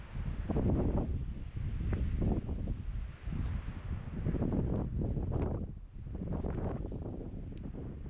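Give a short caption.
Strong wind buffeting the microphone, a heavy low rumble that rises and falls in gusts.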